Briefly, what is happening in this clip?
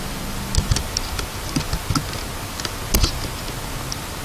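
Computer keyboard typing: irregular keystrokes.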